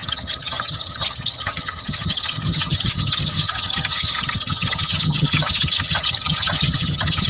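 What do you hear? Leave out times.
Hot oil sizzling and crackling as seasoned free-range chicken pieces deep-fry in a wok over a wood fire, with knocks of the tongs turning them.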